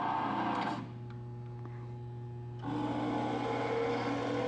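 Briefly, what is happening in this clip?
Ransome 1000 lb welding positioner's electric gear drive running steadily, with a whirring hum, as it tilts its table.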